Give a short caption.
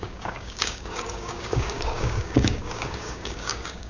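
A person chewing and biting mouthfuls of chicken biryani and fried chicken 65 pieces, with many small mouth clicks and crunches all through.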